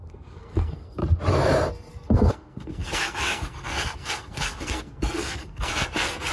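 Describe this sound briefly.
Palms rolling dough back and forth on a floured wooden board, a rhythmic rubbing on wood with a few short pauses.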